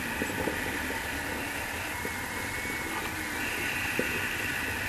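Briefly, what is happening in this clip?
Wind rushing over the camera microphone in flight on a tandem paraglider, a steady rumbling noise with irregular gusty buffets and a thin steady high tone behind it.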